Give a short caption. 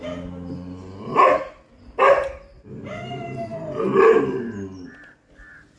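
Chippiparai dog barking up at monkeys in the trees.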